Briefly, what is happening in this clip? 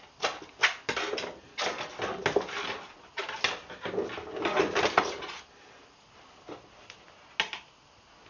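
A knife scraping along a whole river fish, resting on a plastic bag, in quick rasping strokes. Later come scattered clicks and crinkling as the fish and a length of wire are handled.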